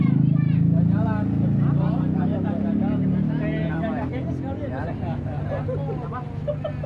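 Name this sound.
vehicle engine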